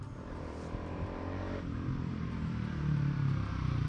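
A 150cc motorcycle engine coming closer down the street, growing louder as it approaches, its pitch shifting as the rider works the throttle.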